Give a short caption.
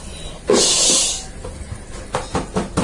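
Steel utensil working fried potato sticks out of a frying pan onto a plate.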